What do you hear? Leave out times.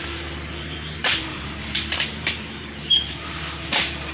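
Sharp knocks and chops of a long-pole harvesting blade striking the frond stalks at the crown of an oil palm, about ten strokes at uneven spacing.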